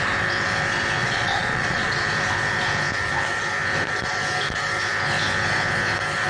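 Aquarium pump humming steadily with a buzzing tone, over the fizz of bubbles. A few sharp clicks come in a cluster from about two and a half seconds in.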